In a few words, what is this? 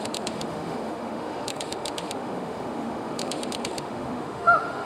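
waterfowl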